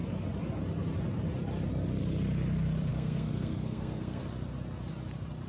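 Steady low rumble of a passing motor vehicle, with a faint engine hum, swelling to its loudest about two and a half seconds in and then easing off.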